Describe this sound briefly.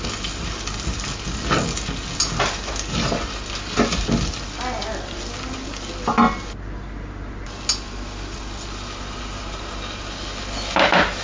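Wooden spoon stirring and scraping paste frying in oil in a stainless steel pot.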